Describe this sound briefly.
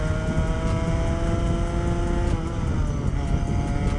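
Kawasaki AR80's two-stroke single-cylinder engine accelerating hard through the gears. The pitch climbs in each gear and drops back at each upshift.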